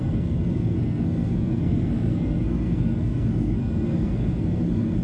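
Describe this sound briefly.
Steady cabin noise of a Boeing 737-800 descending, heard from a seat beside the wing: the deep, even roar of its CFM56 jet engines and the airflow, with a faint high steady whine.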